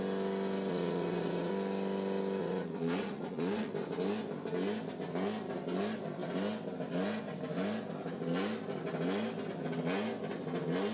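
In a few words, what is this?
car engine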